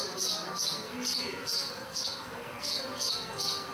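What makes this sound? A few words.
bird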